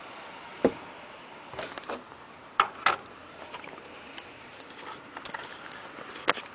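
Irregular sharp clicks and knocks from a plastic plug-in remote-control receiver and its cord being handled, clustered near the end, over a faint steady background hiss.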